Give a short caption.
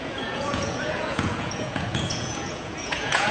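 Basketball game sounds in a gym.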